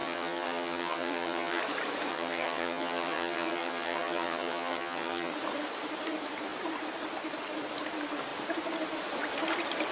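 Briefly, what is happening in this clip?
Steady sound of running water, like a flowing stream, with a low steady drone underneath.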